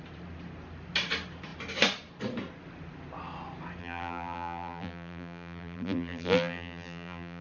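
Metal toolbox being unlatched and opened: a few sharp clicks and clanks of its latches and lid about one to two and a half seconds in, then two more knocks near the end as the tray is handled.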